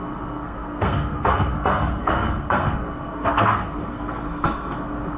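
Sharp metallic knocks from work on a Wärtsilä 46 fuel injection pump under assembly: about two a second starting about half a second in, then two single knocks, over a steady background hum.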